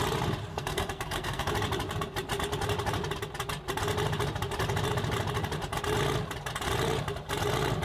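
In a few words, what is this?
truck engine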